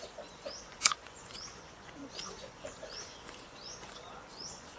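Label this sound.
rooster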